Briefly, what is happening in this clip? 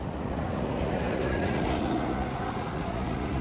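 A motor vehicle passes close by.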